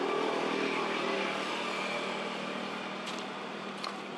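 Steady outdoor background hum and hiss that swells at the start and slowly fades, with a short sharp click about four seconds in.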